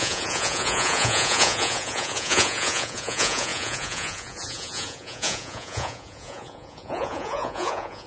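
Thin plastic packaging bag crinkling and rustling as a soft zippered tool case is slid out of it, loudest in the first half and then fading to quieter handling, with the case's zipper being pulled open near the end.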